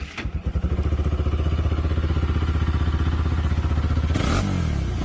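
Motorcycle engine running with an even, rapid pulse, then revved up and down twice from about four seconds in.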